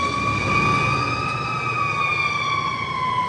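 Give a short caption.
Fire engine responding.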